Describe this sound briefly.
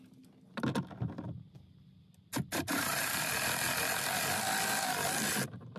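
Milwaukee cordless ratchet spinning a socket on an extension to back out the two screws at the top of a Ford F150 gauge cluster.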